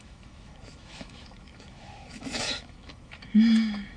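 A person slurping in a bite of spicy tteokbokki, a short burst about two and a half seconds in, then a short low hum lasting about half a second.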